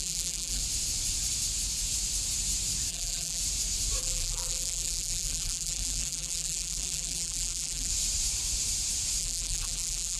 Beitou, Taipei - Community Park
Summer evening, the park, Cicadas chirping, The frogs, Dog barking, Binaural recordings